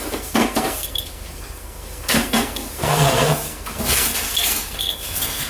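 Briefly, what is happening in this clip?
Cats moving about at a curtained window: scattered curtain rustles and light knocks.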